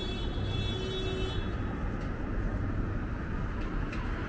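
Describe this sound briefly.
Steady street traffic: cars going by with tyre and engine noise and a low rumble.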